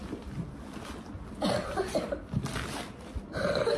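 A woman coughing twice from a cold and sore throat, with wrapping paper rustling and tearing as a box is unwrapped.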